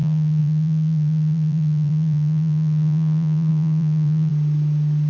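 A steady low pure tone, like an electrical hum, that starts abruptly just after the start and holds at one pitch without changing.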